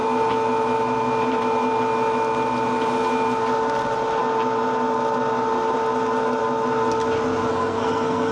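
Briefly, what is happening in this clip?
Commercial stand mixer running steadily, its wire whisk beating cake batter in a steel bowl, a motor hum with a steady whine.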